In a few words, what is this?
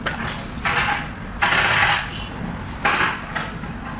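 engine hoist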